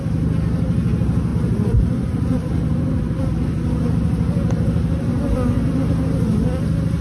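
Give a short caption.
Steady hum of many honeybees buzzing together in a colony.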